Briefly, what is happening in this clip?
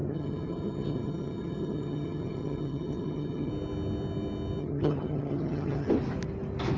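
Transilien Line P train: a steady low rumble with a constant hum.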